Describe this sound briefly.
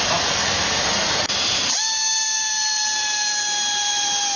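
Vertical hydraulic baler running: a steady hissing noise.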